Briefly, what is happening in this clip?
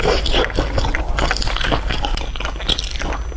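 Close-up chewing of a crispy breadcrumb-coated fried cake.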